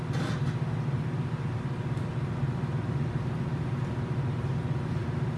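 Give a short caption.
Room tone.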